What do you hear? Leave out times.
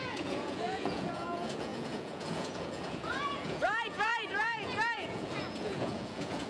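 Bumper cars running around a rink, a steady rumbling clatter of the cars' motors and rubber bumpers on the floor.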